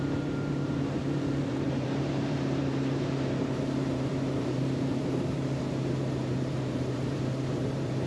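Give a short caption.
Boat motor running under way.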